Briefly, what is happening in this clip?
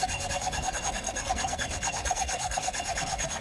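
Hacksaw cutting through a steel shotgun barrel.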